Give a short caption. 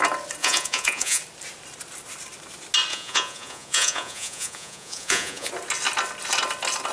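Ratchet and socket working out the 17 mm brake caliper bracket bolts: irregular metallic clicks and clinks of tool on steel, some ringing briefly.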